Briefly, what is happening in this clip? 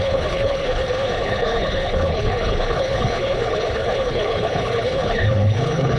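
Steady machinery hum heard underwater, with a wavering whine throughout.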